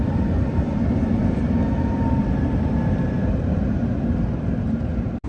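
Old Tatra T3 tram passing on street track: a steady low rumble of wheels on rails with a faint steady whine. A brief dropout near the end, after which a similar rumble continues.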